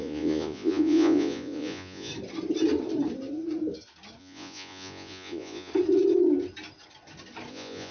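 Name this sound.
pigeon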